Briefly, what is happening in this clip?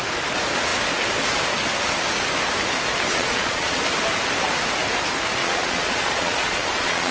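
Steady rush of running water, an even hiss with no breaks.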